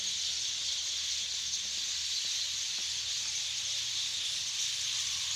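A huge flock of birds calling all at once, a dense and steady high chatter with no single call standing out.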